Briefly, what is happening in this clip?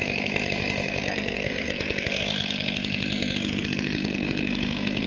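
Stihl MS 500i chainsaw, a fuel-injected two-stroke, running steadily and cutting wood.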